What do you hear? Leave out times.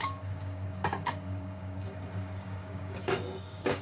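A spatula clinking and knocking against a wok of beef short ribs, onions and water as it is stirred: a few scattered sharp clinks.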